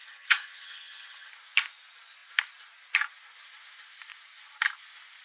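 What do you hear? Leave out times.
Small carved wooden toy tyres being set down one at a time on a wooden tabletop: a series of light, sharp wooden clicks and knocks, about seven at irregular intervals with a few fainter taps between.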